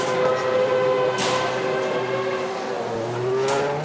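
BMW Sauber Formula One car's V8 engine running steadily, rising in pitch about three seconds in, with a few brief sharp bursts along the way.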